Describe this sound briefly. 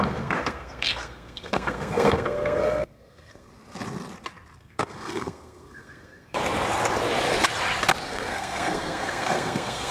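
Skateboard wheels rolling over rough asphalt and concrete, cut through by sharp pops and slaps of the board hitting the ground.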